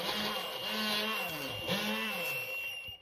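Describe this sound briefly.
Stick blender running in a plastic beaker, blending basil, pecans, parmesan and garlic for pesto. Its motor pitch dips again and again as it works through the mix.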